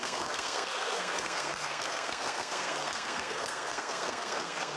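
Audience applauding, many hands clapping; it breaks out all at once and holds steady.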